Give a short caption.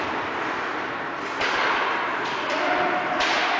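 Ice hockey practice in an indoor rink.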